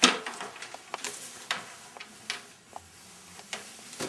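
Pen tapping and scratching on paper on a wooden table: a string of short, irregular clicks and ticks, the loudest about a quarter second in.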